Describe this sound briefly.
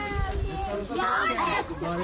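A group of children shouting and chattering over one another, their high voices overlapping throughout.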